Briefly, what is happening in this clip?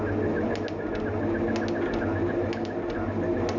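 Elliott 10M metal shaper running, its ram stroking back and forth with a steady machine hum and occasional sharp clicks. It runs really quiet after the owner's improvements to the machine.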